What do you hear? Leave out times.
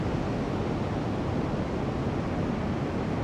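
Steady rush of river water pouring over a weir and churning white over the rocks below it.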